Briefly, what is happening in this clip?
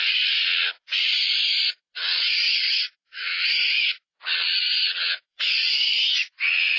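Mongoose (chồn đèn) lure call.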